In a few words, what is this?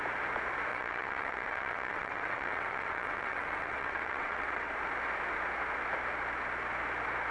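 radio static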